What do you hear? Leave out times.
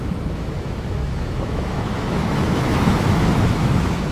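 Wind rumble and rushing on the microphone of a camera riding in a slow-moving vehicle.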